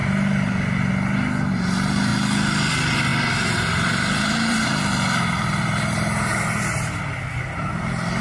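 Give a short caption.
Pickup truck doing a burnout.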